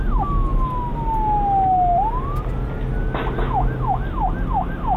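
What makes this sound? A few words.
siren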